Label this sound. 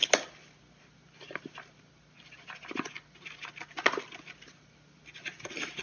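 flour bag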